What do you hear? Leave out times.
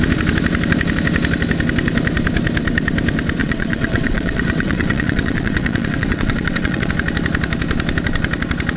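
Kubota walking tractor's single-cylinder diesel engine chugging hard in rapid, even beats while it drags a trailer loaded with rice sacks through deep field mud, stuck and straining under the load.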